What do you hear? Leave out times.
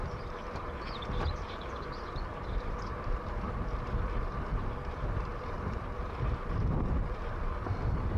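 Bicycle rolling along a rough tarmac lane.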